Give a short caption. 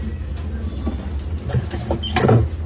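Hinged wooden tipping flap of a rat trap knocking as it tips and rats drop into the glass tank below.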